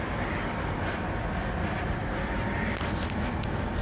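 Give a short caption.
Handling noise over a steady background hiss.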